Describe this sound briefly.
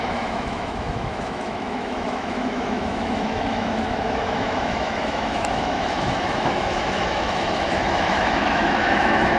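Boeing 777 airliner's twin jet engines running at low thrust as it taxis: a steady jet rumble and whine that swells and eases slightly.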